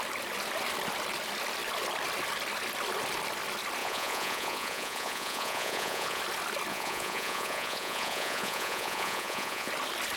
Sound effects > Natural elements and explosions
Sound of a New Hampshire river flowing
stream, brook, river, water